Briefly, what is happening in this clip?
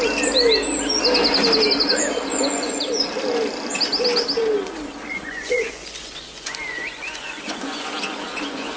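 Birds singing.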